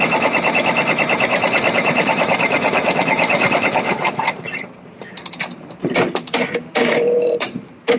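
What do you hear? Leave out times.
Baby Lock multi-needle embroidery machine stitching an outline onto a cap in its cap frame.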